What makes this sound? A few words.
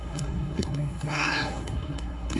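cat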